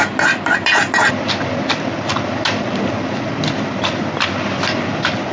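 A metal spoon scrapes and knocks against a metal pan, tipping fried tindora, green chillies and tomatoes into a stone mortar, for about the first second. Then a stone pestle pounds the soft vegetables in the stone mortar, with single knocks about once or twice a second.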